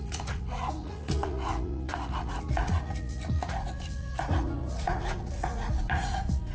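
Chef's knife slicing a green bell pepper into strips on a bamboo cutting board, each cut ending in a sharp tap of the blade on the wood, in a steady series of strokes.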